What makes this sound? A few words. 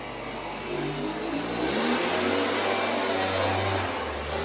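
motor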